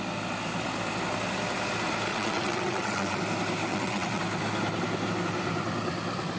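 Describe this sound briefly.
Sonalika DI 750 tractor's diesel engine running steadily under load, pulling a rotary tiller through flooded paddy mud.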